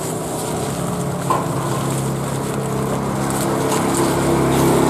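A motor engine running steadily, getting louder through the second half, with a single click about one and a half seconds in.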